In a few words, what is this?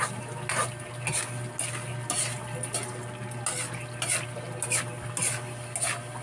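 spoon stirring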